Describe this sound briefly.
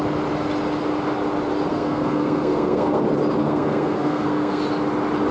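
EP2K DC electric locomotive hauling a passenger train as it approaches.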